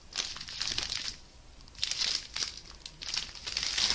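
Plastic wrapping crinkling in a series of irregular rustles as a wrapped bundle of small bags of diamond painting drills is handled and set down.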